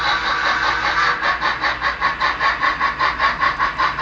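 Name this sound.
model steam locomotive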